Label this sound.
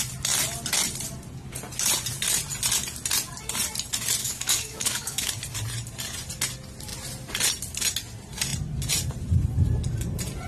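clicking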